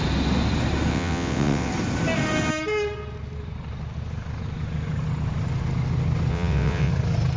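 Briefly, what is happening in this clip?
British diesel locomotives running under heavy power, the engine sound swelling and fading as they pass.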